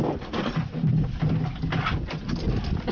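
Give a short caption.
Irregular knocks and clunks aboard a small fishing boat as the boatman sets the anchor, over a low rumble.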